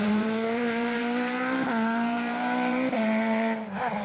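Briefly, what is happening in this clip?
Rally car engines at high revs on a gravel stage, in several short clips: the engine note climbs under throttle and drops back at each gear change.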